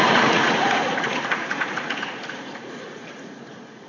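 Audience applauding, loudest at the start and fading away over the next few seconds.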